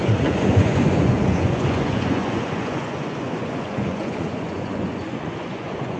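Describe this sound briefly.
Sea waves washing on the shore, a steady rushing that slowly fades.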